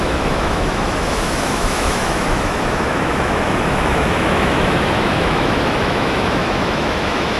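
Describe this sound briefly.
Surf breaking and washing up over a flat sandy beach, a steady rushing wash of waves.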